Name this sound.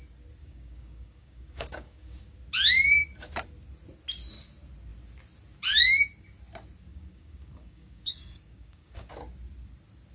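canary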